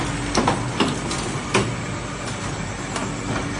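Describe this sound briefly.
Chaosheng CS-G8803L automatic paint roller making machine running: a steady motor hum under frequent sharp clacks of the mechanism.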